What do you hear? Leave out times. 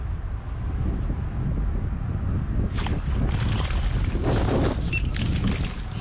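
Wind buffeting a phone microphone.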